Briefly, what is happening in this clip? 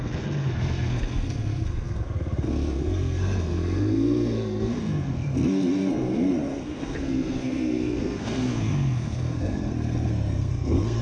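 Motocross dirt bike engine, heard from on the bike, revving up and dropping off again and again as the rider works the throttle and gears around the dirt track.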